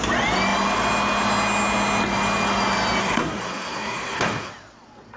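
A small electric motor, like a power tool's, spins up quickly with a rising whine and runs steadily for about four seconds. It then shuts off and winds down with a falling pitch. Two sharp clicks come near the end.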